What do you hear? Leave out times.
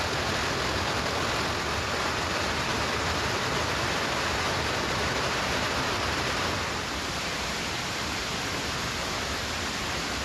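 Mountain stream rushing steadily out of sight.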